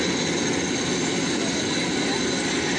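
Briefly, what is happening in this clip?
Kubota DC-93 rice combine harvester running steadily as it cuts standing rice. Its diesel engine and machinery make one constant mechanical drone under load.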